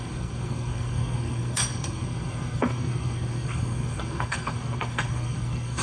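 Light metal clicks and taps as parts are handled and set in a steel crankshaft press fixture, with a sharper click about one and a half seconds in and a few quicker ticks later, over a steady low hum.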